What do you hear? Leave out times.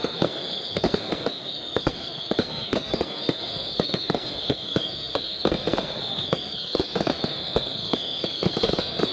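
Firework display: a dense, continuous crackle and popping of aerial bursts, under a run of overlapping high whistles that each drop slightly in pitch.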